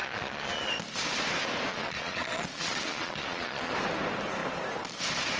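Aerial firework shells bursting overhead: about half a dozen sharp bangs roughly a second apart, over a steady background hiss.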